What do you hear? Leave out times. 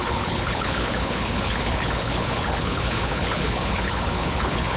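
Air bubbles rising and popping through a water-filled bubble tube, driven by an air pump: a steady fizzing patter of many small pops, with a low hum underneath.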